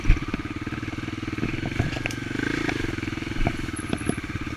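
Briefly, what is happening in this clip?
Dirt bike engine running with a fast, even pulse while the bike is ridden over rough ground, with sharp knocks and rattles from the bike.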